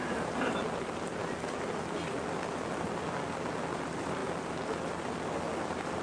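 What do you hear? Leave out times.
Steady rushing noise with a low electrical hum underneath, no distinct events and no speech.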